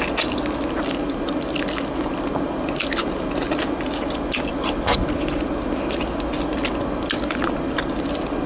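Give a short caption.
Close-miked eating of oven-baked chicken wings and rice by hand.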